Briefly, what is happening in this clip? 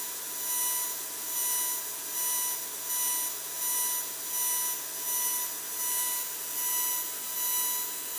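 Laser engraver marking a stainless steel money clip.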